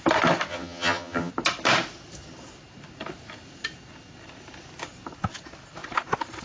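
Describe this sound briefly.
A drill's circuit board and small plastic parts being handled by hand.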